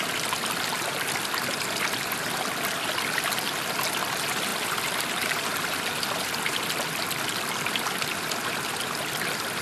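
Steady, soft rushing of flowing water, like a stream or small waterfall, with no breaks or changes.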